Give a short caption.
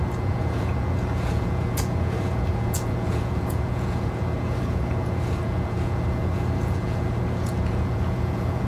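Steady low machine hum with a few faint sharp clicks of a metal spoon against a bowl.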